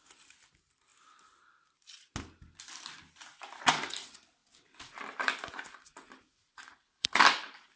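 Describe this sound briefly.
Small packaging being opened by hand: irregular crinkling, rustling and tearing of plastic and paper wrapping.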